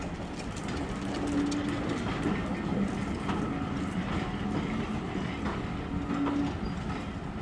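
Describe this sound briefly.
Diesel-hauled passenger train pulling slowly out.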